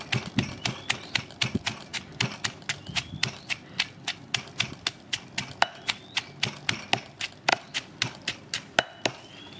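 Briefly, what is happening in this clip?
Granite pestle pounding shallots, garlic and spices in a granite mortar.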